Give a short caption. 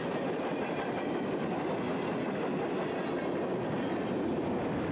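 Freight cars of a passing train rolling by at close range: steady, loud noise of steel wheels running on the rails.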